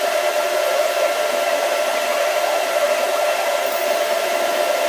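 TIG welding arc burning steadily while filler rod is fed in to fill a blown-through hole in a pipe: an even hiss with a faint high hum underneath.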